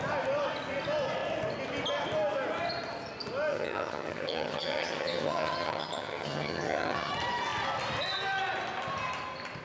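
Basketball bouncing and being dribbled on a gym floor, with a stream of unclear voices from players and spectators, all echoing in a large hall.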